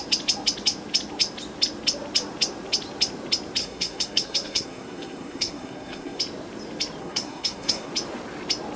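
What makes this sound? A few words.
chirping animal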